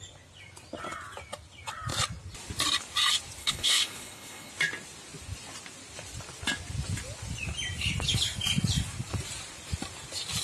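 A metal spoon scraping and clinking against aluminium pots as cooked rice is tipped from one big vessel into another and its lumps are broken up. A string of sharp clinks, the loudest about three and a half seconds in, then softer scraping and shuffling.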